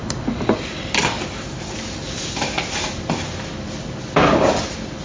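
Small clicks and taps of a plastic jar lid being handled over a glass as instant coffee granules are tipped in, then one louder, sharp knock about four seconds in.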